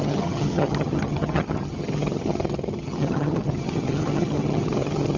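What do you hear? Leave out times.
CH-53 heavy-lift helicopter hovering low overhead: a dense, steady rush of rotor and turbine noise with rotor downwash.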